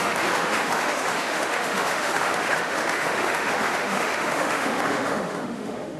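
Audience applauding: dense clapping that begins to die away about five and a half seconds in.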